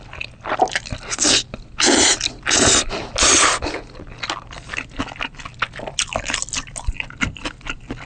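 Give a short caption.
Close-miked slurping of black-bean-sauce noodles and wet chewing of noodles and seafood.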